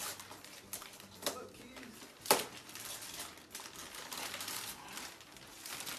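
Gift wrapping paper being torn off a box in a quick run of rips and crinkles, with one loud sharp snap about two seconds in.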